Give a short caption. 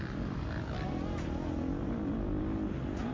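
KTM 250 SX-F four-stroke single-cylinder motocross engine heard from onboard, revving up and down as the rider works the throttle over the track.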